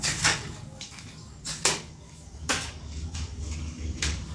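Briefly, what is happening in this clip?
Crinkling and clicking of a small cosmetic package, a kajal pack, being handled and unwrapped: a few sharp crackles at uneven intervals over a low steady hum.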